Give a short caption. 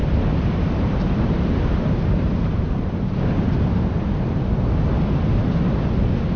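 Ocean surf breaking and washing over the shore rocks, with wind buffeting the microphone: a steady, rushing noise that does not let up.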